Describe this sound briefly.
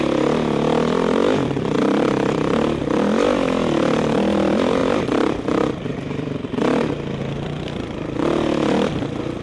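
Dirt bike engine, heard from the rider's onboard camera, revving up and easing off again and again as the bike is ridden along a rough trail, its pitch rising and falling with the throttle, with short knocks now and then from the rough ground.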